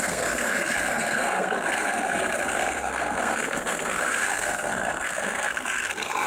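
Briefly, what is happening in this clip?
Wheels rolling over rough, cracked asphalt.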